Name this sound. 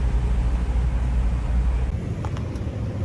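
truck taxi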